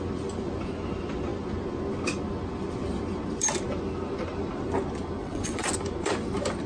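Loose steel sockets clinking against each other as a hand rummages through a toolbox drawer full of them: a single sharp clink about three and a half seconds in, then several more in quick succession near the end.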